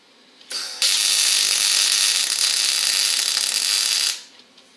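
MIG welder laying a tack weld on a new steel front outrigger. A brief sputter about two-thirds of a second in, then the arc crackles steadily for about three seconds and cuts off abruptly.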